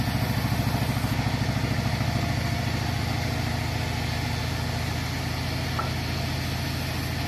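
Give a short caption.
A 42-inch bandsaw mill running steadily while it rips a teak log lengthwise, a constant mechanical drone that doesn't change throughout.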